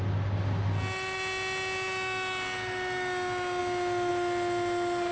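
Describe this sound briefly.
A low hum.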